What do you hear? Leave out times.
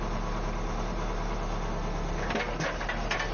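JCB backhoe loader's diesel engine running steadily, heard from inside the cab while the backhoe arm is worked from the control levers.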